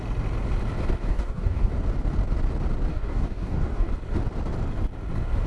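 Honda NC750X motorcycle under way at road speed: a steady, loud low rumble of wind rush on the helmet-mounted microphone mixed with the parallel-twin engine and tyre noise.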